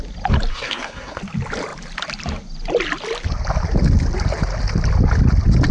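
Kayak paddling: paddle blades dipping and splashing in the lake water in irregular strokes, getting louder about halfway through.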